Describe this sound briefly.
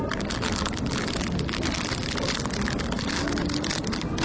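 Clear plastic food packaging crinkling as it is handled and unwrapped close up: a dense, irregular crackle. A steady low hum runs underneath.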